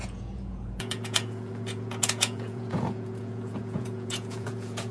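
Scattered light metallic clicks of an open-end wrench on a bicycle's front axle nut as it is tightened, over a steady low hum.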